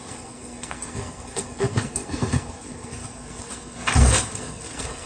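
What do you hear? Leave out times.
Intermittent clinks and knocks of a metal spoon against a bowl and a plate being handled on a kitchen counter.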